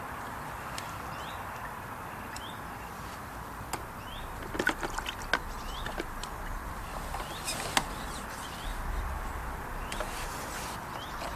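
A small bird repeating a short rising chirp about once a second, over steady outdoor background noise. A few sharp clicks and taps come through the middle, the loudest at about five and eight seconds in, as the fishing pole is handled, and a low rumble comes in near the end.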